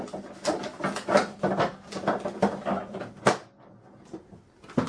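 Plastic printer cover of a Sam4S ER-180U cash register being handled and fitted back over the printer, a run of knocks and rattles with a sharp click about three and a half seconds in as it snaps into place, and another click near the end.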